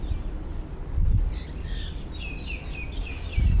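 A bird chirping outdoors: a quick series of short, falling chirps in the second half. Two brief low rumbles on the microphone, one just past a second in and a louder one near the end.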